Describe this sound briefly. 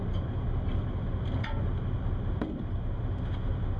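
Prawn beam trawler's engine running steadily with a deep low drone.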